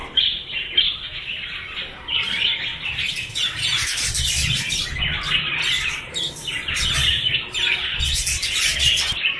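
A colony of budgerigars chirping and chattering: many short, overlapping chirps that keep up without a break.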